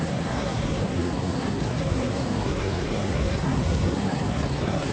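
A flying insect buzzing close by, over a steady low outdoor background noise.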